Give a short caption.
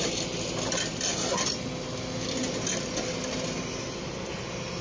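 Kobelco SK220 crawler excavator climbing the steel ramps of a lowboy trailer: its diesel engine runs steadily under repeated clanks, creaks and sharp cracks from the steel tracks on the ramp.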